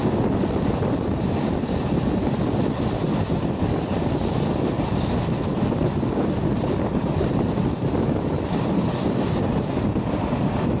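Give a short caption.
Class 37 diesel-electric locomotive's English Electric V12 engine under power hauling coaches, heard out of an open coach window with steady wheel-on-rail running noise.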